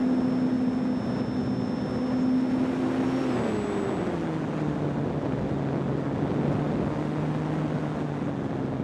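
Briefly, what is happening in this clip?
ParkZone T-28 RC warbird's electric motor and propeller running at a steady pitch, with wind rushing over the wing-mounted camera.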